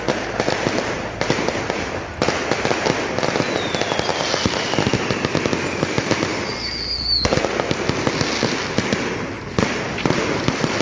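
Aerial fireworks going off in quick succession: a dense, continuous stream of bangs and crackling from the bursting shells. A long falling whistle runs through the middle.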